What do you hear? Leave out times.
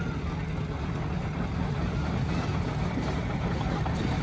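Heavy diesel construction machinery running steadily with a constant low rumble.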